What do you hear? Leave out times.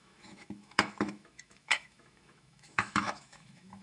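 Handling noise from an old metal clock case being turned over and set down on a wooden tabletop: a scattering of about eight sharp clicks and knocks, some with a short metallic ring.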